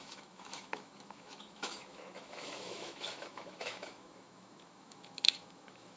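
Clicks and rustles of felt-tip markers being handled, with one sharp click about five seconds in.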